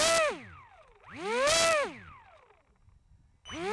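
Brushless electric motor and propeller of an Easy Star RC plane being revved in short throttle blips, about two seconds apart. Each blip is a whine that rises in pitch, holds briefly and falls away.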